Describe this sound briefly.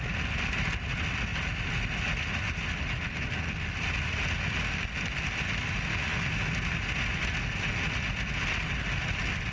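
Dirt modified race car's V8 engine running steadily on track, heard from the car's roof with air rushing over the microphone.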